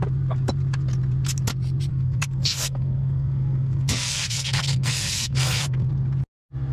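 Compressed air hissing in short bursts from a shop air hose and its air-powered cutting tool, two longer bursts about halfway through, over a steady low hum with scattered light clicks.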